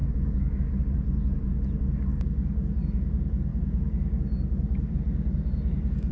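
A steady low engine rumble with a constant hum, and a single sharp click near the end.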